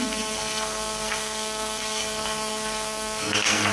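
Steady electrical mains hum holding several even tones, with faint small noises and a brief voiced sound near the end.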